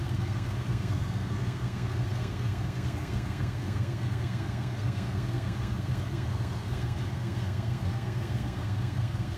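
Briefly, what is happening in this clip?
A steady low background hum, with a few faint clicks and taps now and then.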